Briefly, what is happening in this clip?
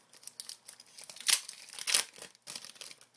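Plastic wrapper of a Black Diamond hockey-card pack being torn open and crinkled.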